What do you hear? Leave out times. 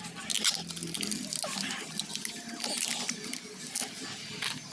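Clear plastic packing tape being pulled from the roll and wrapped around a graft on a plant stem.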